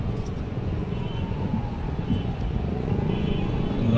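Steady low rumble of outdoor background noise, with faint high-pitched tones about a second in and again near the end.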